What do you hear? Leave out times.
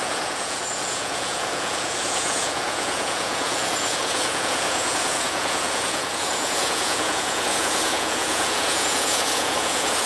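Stationary locomotive at a standstill, giving a steady, loud running noise with a hiss, unchanging throughout.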